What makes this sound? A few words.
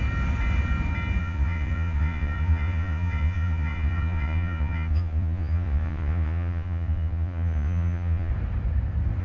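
freight train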